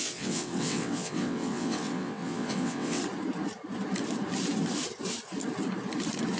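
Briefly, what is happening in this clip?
A car driving, heard from inside the cabin through a phone's microphone: a steady engine and tyre hum, with frequent small clicks and rattles throughout.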